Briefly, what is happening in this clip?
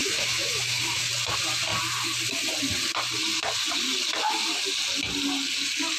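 Chopped onion, garlic and bell peppers sizzling in hot oil in a wok, with many short scrapes and taps of the spatula against the pan as they are stirred.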